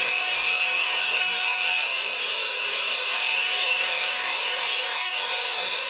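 HO scale model freight train, pulled by an Atlas Trainmaster diesel model, rolling past with a steady mechanical whir of motor and wheels on the track.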